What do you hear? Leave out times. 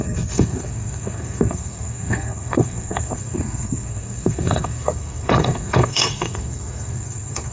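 Steady high-pitched insect chirring, with scattered light clicks and knocks from hands and tools on the derrick's metal frame.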